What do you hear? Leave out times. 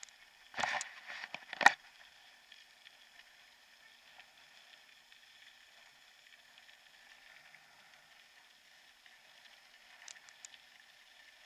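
A mountain bike rolling over a gravel track: a thin, steady hiss with rattling clicks from the bike.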